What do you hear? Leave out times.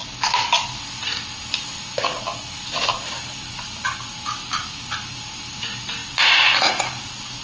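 Paper cups being handled on a wooden table while thin skewers are pushed through them: irregular light taps, clicks and rustling scrapes.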